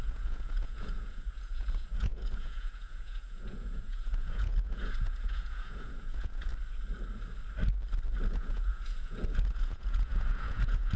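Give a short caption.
Wind rumbling on a helmet-mounted camera's microphone as a downhill mountain bike descends a rough dirt trail, with frequent rattles and knocks from the bike over roots and rocks throughout.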